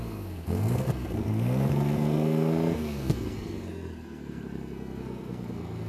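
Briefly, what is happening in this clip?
Ford Cosworth 2.9 24V V6 engine idling steadily.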